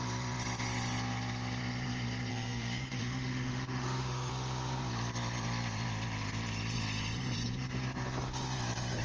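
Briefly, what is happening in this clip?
1974 Allis-Chalmers 712H garden tractor's engine running steadily under load, powering a 42-inch single-stage snow blower, with an even hum that hardly changes in level.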